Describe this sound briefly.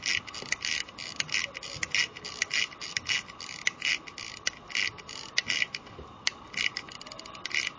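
Burlington 21-jewel pocket watch ticking, rapid and even, close to the microphone.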